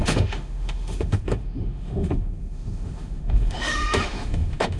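Low road and engine rumble heard inside a moving GMC Yukon, with a few knocks. About four seconds in comes a short, high squawk from a chicken being run over.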